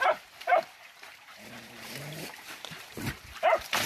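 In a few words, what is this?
dog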